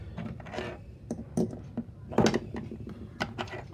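Scattered light clicks and taps, a dozen or so at uneven spacing, the sharpest one about halfway through.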